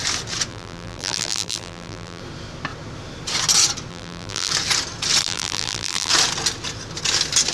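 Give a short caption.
Aluminium foil crinkling and rustling in irregular bursts as it is handled and pulled open around a roast.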